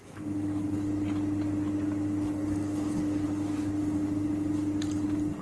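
A steady machine hum with one clear low tone starts about half a second in, holds even, and cuts off sharply about five and a half seconds in.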